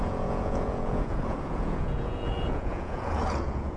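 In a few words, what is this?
motorcycle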